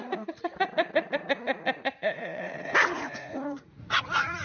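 Chihuahua growl-barking in a rapid string of short yaps, several a second, with a louder bark about three seconds in.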